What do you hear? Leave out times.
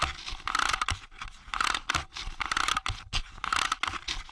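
Handling noise on the camera: scraping and rubbing against the housing and microphone as it is carried and handled.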